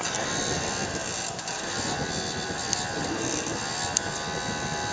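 Wood gas camp stove burning white pine on high: a steady rushing of the flame with a faint steady whine, and two sharp crackles, the louder one about four seconds in.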